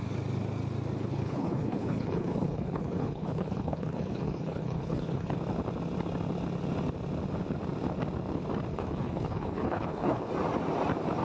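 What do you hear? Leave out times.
Motorcycle engine running steadily at cruising speed, heard from the rider's seat, under a steady rush of wind and road noise.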